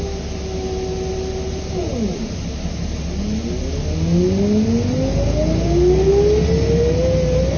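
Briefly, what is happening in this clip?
Volvo B7R coach's six-cylinder diesel and drivetrain heard from inside, pulling away and accelerating.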